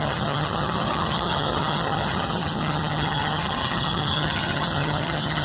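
Steady hum of idling vehicle engines and street traffic.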